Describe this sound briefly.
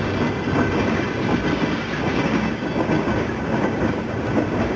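Freight train of tank cars rolling past close by: a steady rumble of steel wheels on the rails, with clacks as the trucks cross the rail joints.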